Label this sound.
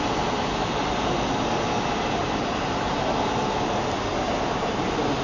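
machinery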